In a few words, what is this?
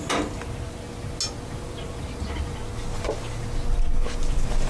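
arc welder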